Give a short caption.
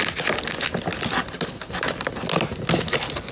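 Plastic bag of dog treats crinkling as it is handled and rummaged through.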